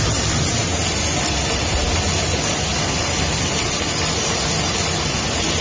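Tomato and green chilli masala sizzling faintly and steadily in a stainless steel pan on a gas stove.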